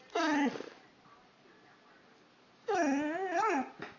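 A dog making two drawn-out, howl-like vocal calls: a short one falling in pitch near the start, then a longer one near the end whose pitch rises and falls.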